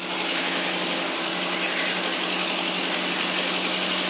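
A steady machine hum: a constant low drone over an even background hiss, starting as the recording begins.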